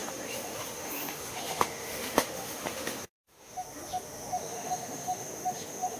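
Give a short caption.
Outdoor wildlife ambience: a steady high-pitched insect drone.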